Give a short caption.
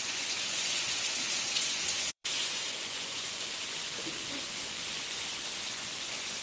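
Steady hiss of rain falling, with a few faint short knocks along the way.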